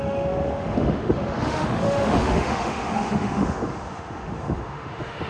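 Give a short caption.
Highway traffic, heavy trucks among it, passing close by on the roadway beside the walkway.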